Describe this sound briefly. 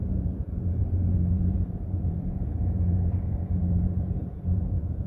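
Low, steady engine rumble with a hum that swells and fades in strength.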